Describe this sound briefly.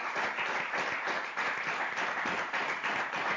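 Audience applauding.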